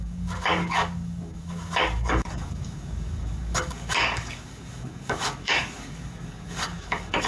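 Kitchen knife cutting a raw potato on a wooden cutting board: irregular knocks of the blade meeting the board, the loudest about four seconds in.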